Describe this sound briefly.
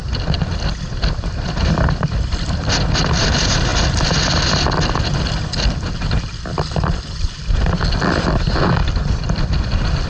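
Strong gusty wind buffeting the microphone, with waves splashing against a stand-up paddleboard and its paddle, and several louder surges of splashing.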